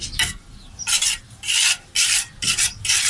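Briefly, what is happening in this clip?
Bricklaying by hand.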